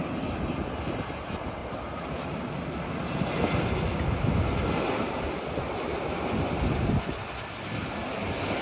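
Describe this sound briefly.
Airbus A380 four-engine jet airliner on final approach and flare, its engines giving a steady, loud rushing jet noise as it passes close by.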